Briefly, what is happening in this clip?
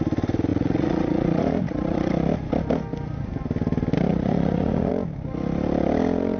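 Dirt bike engine heard from the rider's helmet, running hard with its pitch rising and falling as the throttle is opened and closed, dropping briefly several times and climbing again.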